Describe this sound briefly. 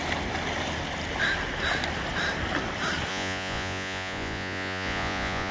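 Steady seashore ambience: small waves washing against a rocky shore, with wind on the microphone.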